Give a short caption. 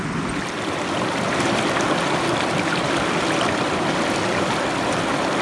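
Mountain river rushing over boulders.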